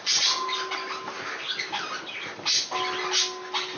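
A dachshund scrabbling and scuffling on a bed sheet in rough play, with several short, sharp rustling bursts of paws and hands on the covers. A faint steady hum comes and goes underneath.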